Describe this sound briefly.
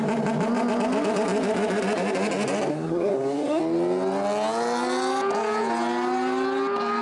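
High-revving drag-race engines accelerating hard through the gears.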